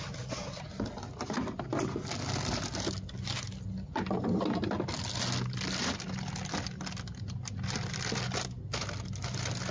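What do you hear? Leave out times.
Plastic bags crinkling and cardboard packing rustling and knocking as they are lifted out of a new portable 12 V fridge.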